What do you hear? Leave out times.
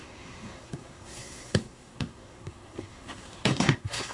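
Scattered clicks and knocks of plastic Scalextric track pieces being handled and pressed down with a tool.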